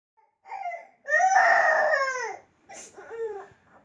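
A young child crying: a short cry, then a long, loud wail that falls in pitch, then two shorter, weaker sobs near the end.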